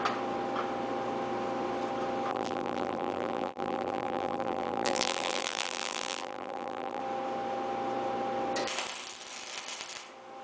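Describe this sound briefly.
Electric welder tack-welding a steel frame: the welding machine's steady hum, broken by three spells of crackling arc.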